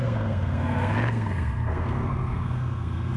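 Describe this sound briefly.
Dual-cab 4WD ute's engine working hard through soft sand up a dune track.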